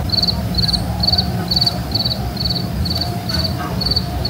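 An insect chirping in the woods, faint: short, high, trilled chirps repeating evenly about two and a half times a second, over a faint steady low hum.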